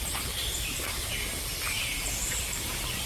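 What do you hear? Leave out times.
Forest ambience: a steady high hiss with short, faint chirps scattered through it, over a low rumble, with a few soft clicks.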